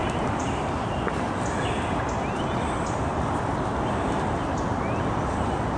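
Forest ambience: a steady rushing background noise with small birds chirping high and short every second or so, and a few brief rising calls. One small click about a second in.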